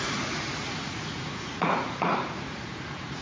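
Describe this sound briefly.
Meat cleaver chopping pork ribs on a wooden chopping block: scattered sharp knocks, one or a few at a time.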